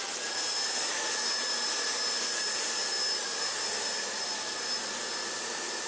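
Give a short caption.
AEG Hygienic 5000 cordless stick vacuum running with a steady high motor whine.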